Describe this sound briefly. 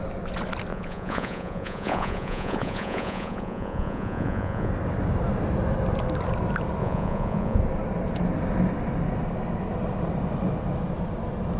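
A brown trout splashing in a landing net held in shallow river water.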